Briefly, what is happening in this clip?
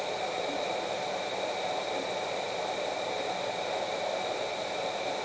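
Steady background hiss with two faint, steady high-pitched tones running through it: room and microphone noise, with no distinct event.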